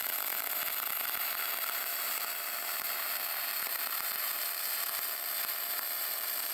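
MIG welding arc on aluminum plate, fed with 4043 wire under pure argon from an HTP MIG 2000i inverter welder, running as a steady crackling hiss that cuts off at the very end as the trigger is released.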